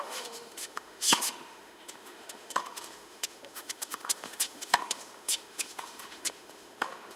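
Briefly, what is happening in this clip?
Tennis ball struck by rackets and bouncing on a hard court during a rally.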